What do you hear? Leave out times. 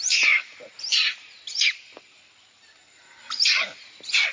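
Baby monkey screaming in distress as an older juvenile monkey attacks it.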